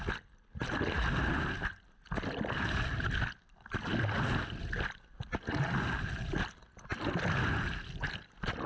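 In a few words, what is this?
swimming splashes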